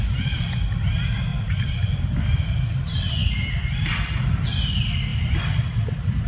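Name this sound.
bird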